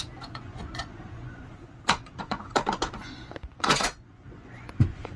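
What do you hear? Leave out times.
Stainless steel mixing bowl being unclipped and lifted off a bowl-lift stand mixer.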